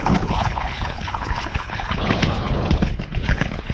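Hoofbeats of a 17.2 hh Irish Draught horse moving along soft, muddy grass, a quick run of dull irregular thuds with rustling over them.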